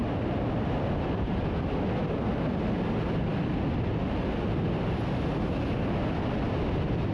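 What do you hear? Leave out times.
Freefall wind rushing past a skydiver's camera microphone: a loud, steady rush of wind noise, heaviest in the low end, with no breaks.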